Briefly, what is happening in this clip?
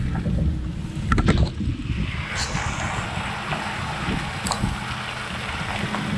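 Pickup truck driving on a wet gravel road, heard from inside the cab: a steady low rumble of engine and tyres, with a few sharp knocks from bumps and gravel along the way.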